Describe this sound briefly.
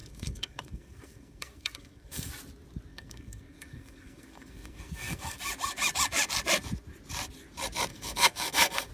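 Hacksaw cutting through a plastic pipe.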